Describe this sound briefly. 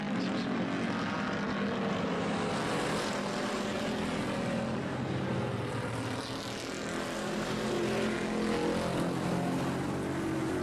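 A pack of pickup-truck race cars running laps together, their engines loud and overlapping, rising and falling in pitch as they go around the track.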